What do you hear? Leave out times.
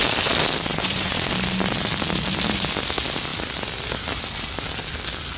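Steak searing on a hot flat stone over a wood fire, a dense, steady sizzle.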